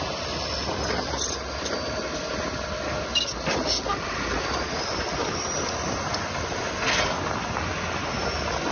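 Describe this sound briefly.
Heavy diesel earthmoving machinery running steadily.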